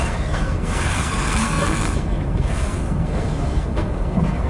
Estonia - Ship scratching against dock
Ship scratching against the pier at Seaplane harbor on a quiet November day.
Tallinn, Estonia, 6 November 2013